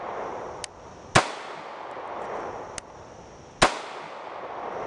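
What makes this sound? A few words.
pistol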